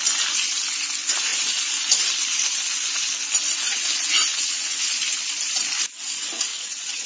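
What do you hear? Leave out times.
Slices of steamed wheat-flour and chana dal rolls (phare) frying in hot mustard oil in a metal kadhai: a steady sizzle, with a metal spatula scraping and turning them in the pan now and then.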